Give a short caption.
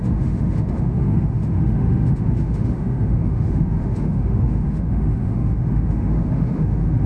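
Steady cabin noise inside a Boeing 737 airliner on its descent: a low rumble of engines and rushing air.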